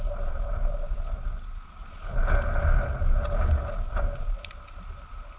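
Wind buffeting the microphone: a gusty low rumble that swells to its loudest around the middle and dies down near the end.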